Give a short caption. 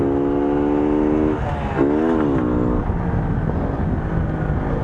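Moped engine revving hard through a wheelie.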